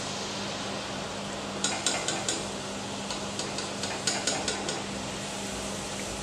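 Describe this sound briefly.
Rice-flour batter sizzling in hot coconut oil in a metal kadai as the batter-coated rose cookie mould is lowered in.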